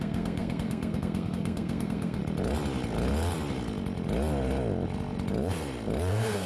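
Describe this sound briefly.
Stihl two-stroke chainsaw idling steadily.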